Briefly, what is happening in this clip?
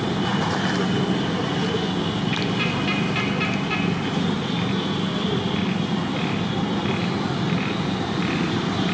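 Steady outdoor background of distant traffic and indistinct voices.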